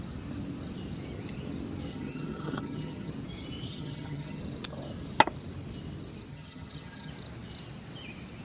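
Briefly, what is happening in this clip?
Forest ambience: an insect chirping in a fast, even pulse throughout, with scattered short bird chirps and a low background rumble.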